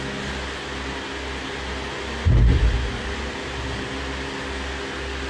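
Steady low hum of room ventilation, with one loud, low thump about two and a half seconds in.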